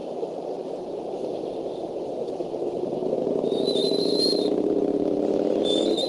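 A low, steady engine drone that grows louder about halfway through, with three short, high, thin whistled calls over it, one about every two seconds.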